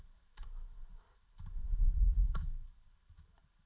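A few faint, scattered keystroke clicks on a computer keyboard as a line of code is typed, with a low dull rumble in the middle.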